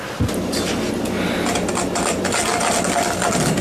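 Metal spoon stirring thickened maple syrup in a stainless steel bowl, a quick, uneven run of clicks and taps against the bowl. A steady low hum starts about half a second in and runs under it.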